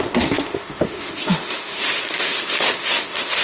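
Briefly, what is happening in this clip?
Dry pine needles, fallen leaves and twigs rustling and crackling on the forest floor as someone moves over it, with several sharp snaps scattered through.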